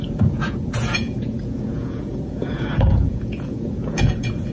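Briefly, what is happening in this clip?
Fork pressing, tapping and scraping against a plate as ham is cut with the edge of the fork, with a few sharp clicks and two dull thumps.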